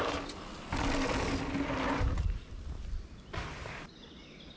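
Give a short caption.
Mountain bike riding down a dirt and gravel trail: tyre and wind noise rises and falls in several surges. Some surges carry a steady hum from the electric mid-drive motor under power.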